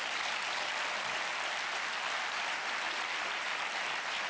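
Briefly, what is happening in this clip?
Studio audience applauding.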